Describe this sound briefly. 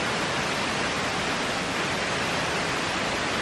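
Waterfall and rapids rushing steadily: an even, unbroken hiss of falling water.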